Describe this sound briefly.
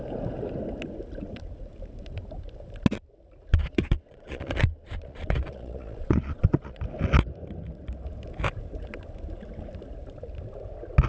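Underwater sound through a GoPro's waterproof housing: muffled water noise with many knocks and scrapes as an octopus grips and handles the camera with its arms and suckers.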